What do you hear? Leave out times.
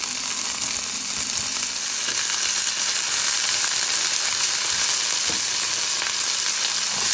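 Bacon and vegetables frying in oil in a nonstick frying pan.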